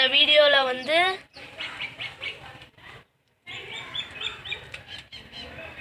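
A loud, drawn-out vocal call lasting about a second and a half at the start, its pitch dipping and then rising sharply at the end, followed by faint background sound.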